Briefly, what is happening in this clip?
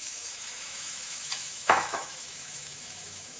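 Oats cheela batter sizzling on a greased tawa, a steady hiss.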